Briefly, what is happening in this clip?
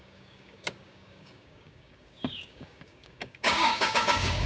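Tata Tigor's engine starting, heard from inside the cabin: a few faint clicks.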